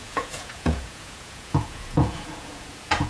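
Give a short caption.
Small hand-work handling noises: scattered clicks and scrapes of a screwdriver turning a small screw and a metal cord clamp being fitted against a wooden cabinet.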